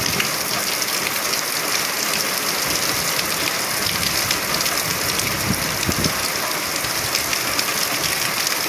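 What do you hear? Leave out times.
Steady rain falling on a paved sidewalk and a flooded street gutter: a dense, even hiss full of fine drop patter.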